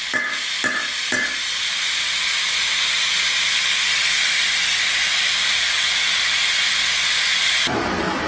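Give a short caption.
Oxy-fuel torch flame hissing steadily while it heats a steel knife tang for bending.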